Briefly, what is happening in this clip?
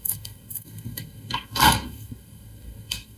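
Scissors snipping through the rubbery skin of a bead-filled stress ball in a series of short sharp clicks.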